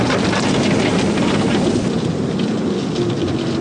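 Automatic car wash spraying water and soap onto the car, heard from inside the cabin as a dense spatter like heavy rain on the body and windows. The high hiss of the spray drops away about halfway through, leaving a lower wash of noise.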